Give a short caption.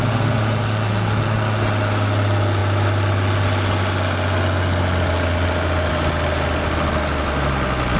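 Allis-Chalmers farm tractor engine running hard under full load while dragging a weight-transfer pulling sled: a loud, deep, steady drone that climbs a little early on, holds one pitch through most of the pull.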